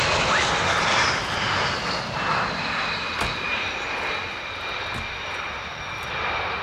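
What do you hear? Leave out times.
F-15 taking off in full afterburner, its twin Pratt & Whitney F100 turbofans a loud, steady rumble that fades slowly as it climbs away.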